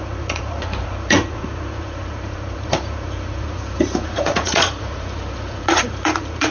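Steel spoon clinking and scraping against a frying pan as paste is stirred: a few separate knocks, then a quicker run of clinks near the end, over a steady low hum.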